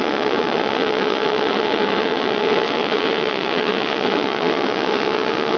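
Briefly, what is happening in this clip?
Steady, unchanging machinery noise with a constant hum, typical of a workshop with machines running.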